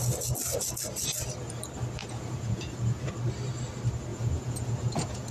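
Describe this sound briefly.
Hand socket wrench clicking and clinking against a steel bolt and the metal gearbox casing as the rear-housing bolts are tightened.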